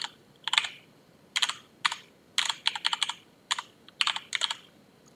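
Computer keyboard typing: short runs of keystrokes separated by brief pauses.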